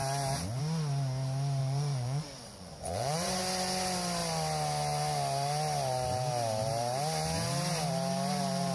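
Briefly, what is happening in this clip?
Chainsaw running at high revs and cutting into a dead tree, its pitch wavering up and down as the chain loads in the wood.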